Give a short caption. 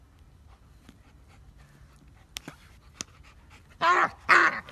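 Dogo Argentino making play vocalizations while on its back being wrestled.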